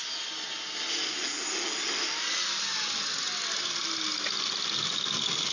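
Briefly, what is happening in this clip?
Miter saw cutting through a thick wooden block.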